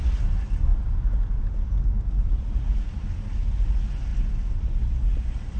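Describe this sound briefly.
Steady low rumble and tyre noise of a car driving on wet pavement, heard from inside the car.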